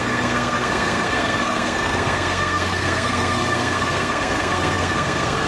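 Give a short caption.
Class 67 diesel locomotive's turbocharged EMD 710 V12 two-stroke engine working under power.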